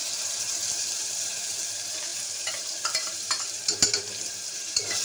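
Ginger-garlic paste sizzling steadily as it fries in hot oil with onions in a pressure-cooker pan. From about two and a half seconds in, a steel ladle scrapes and knocks against the pan as the paste is stirred in.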